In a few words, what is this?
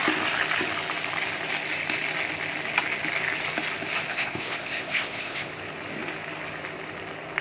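frying pan sizzle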